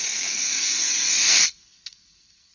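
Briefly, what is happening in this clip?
Soap-like foam bubbles fizzing and crackling softly as they pop, with scattered tiny pops.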